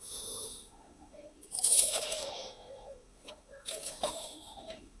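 A cloth rustling as it wipes the engine oil dipstick, then the thin metal dipstick rattling and scraping in its tube as it is pushed back in, with a louder clatter about two seconds in and another near four seconds. The engine is switched off.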